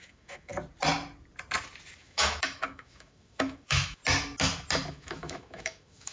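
Irregular clicks and knocks of a small ratchet with a T30 Torx bit and metal tools working the three bolts of a blow-off valve on a turbocharger's aluminium compressor housing, the loudest click about a second in and a quick run of clicks around the middle.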